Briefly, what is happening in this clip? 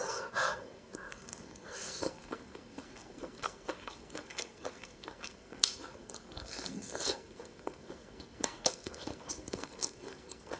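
Close-miked eating: chewing, biting and crunching food in irregular bursts, with plates and cutlery clinking now and then.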